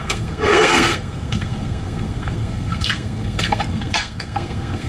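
A person slurping up a mouthful of black ghost pepper instant noodles, with one strong slurp about half a second in, then chewing, and a few light clicks of wooden chopsticks against the noodle cup near the end.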